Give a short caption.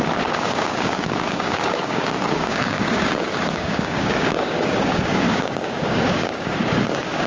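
Many fireworks and firecrackers going off across a city at once: a continuous, overlapping mass of bangs, pops and crackling that never lets up.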